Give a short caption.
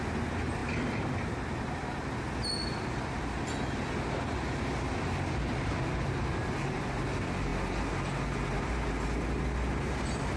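Heavy diesel engine of a mobile crane running steadily during setup, a low continuous drone.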